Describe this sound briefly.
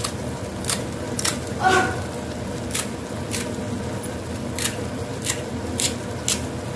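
Kitchen scissors snipping green onion into a pot of fish cake soup.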